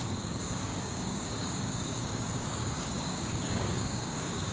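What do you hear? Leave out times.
Crickets trilling steadily in the background, two continuous high-pitched trills layered together without pause.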